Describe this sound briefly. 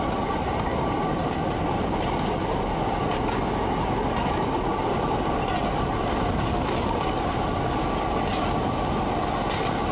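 Motor draisine running along narrow-gauge track: a steady, even drone of its small engine and wheels on the rails, with occasional clicks.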